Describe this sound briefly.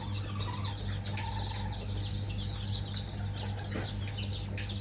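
Domestic chicks peeping constantly in short, falling high chirps.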